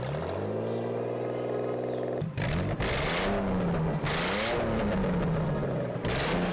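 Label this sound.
car engine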